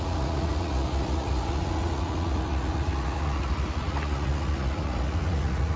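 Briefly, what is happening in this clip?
2015 Ram 1500 pickup's engine idling: a steady low rumble with a faint hum over it.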